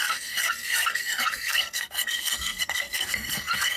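Plastic spoon stirring baking soda into eye solution in a small metal bowl, scraping against the metal in a quick run of short, repeated strokes.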